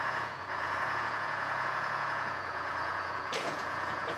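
AVGP Cougar armoured car's Detroit Diesel engine running steadily at low speed as the vehicle creeps toward a tow hookup, with a sharp knock about three and a half seconds in and a lighter one shortly after.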